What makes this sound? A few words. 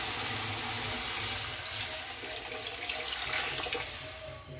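water pouring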